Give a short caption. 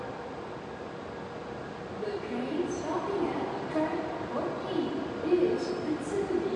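Station public-address announcement in a woman's voice, echoing through the platform hall over steady platform background noise.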